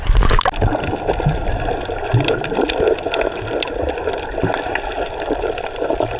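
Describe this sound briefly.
Water gurgling and bubbling as heard by a microphone underwater, muffled and steady.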